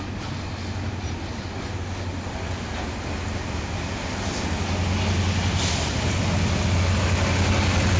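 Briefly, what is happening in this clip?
Ore freight train's covered hopper wagons rolling past, wheels clacking over the rail joints.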